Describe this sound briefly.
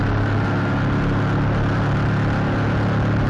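A waterski racing boat's exposed inboard racing engine running hard at speed, heard from on board: a loud, steady drone mixed with rushing wind and water.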